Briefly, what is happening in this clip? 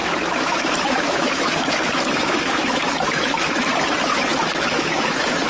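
Steady, even rush of flowing water, unchanging throughout.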